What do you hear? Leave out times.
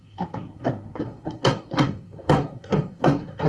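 Clicks, knocks and clatter of a microwave oven's sheet-metal outer cover being unscrewed and taken off, in quick irregular strokes.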